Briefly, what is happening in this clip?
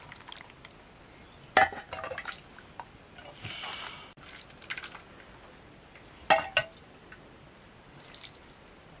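Stainless steel pots, plates and a metal ladle clinking as food is served.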